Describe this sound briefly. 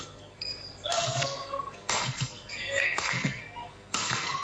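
Badminton rally.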